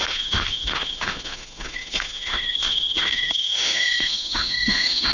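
Crickets trilling steadily in the dark, with quick footsteps through undergrowth in the first half. In the second half a short high note repeats about once a second.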